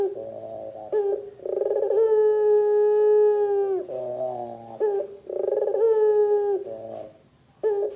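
Barbary dove (puter) cooing in a repeated series: each call opens with a short sharp note and runs into a steady coo, with one coo drawn out for about two and a half seconds in the middle.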